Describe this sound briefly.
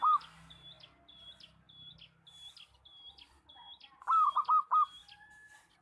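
Zebra dove (local perkutut) cooing.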